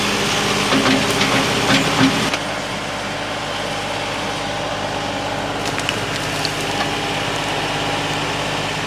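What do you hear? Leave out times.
Tractor engine running steadily while the front-loader bucket dumps dirt and rocks into a post hole, with a few short knocks from falling rocks and clods.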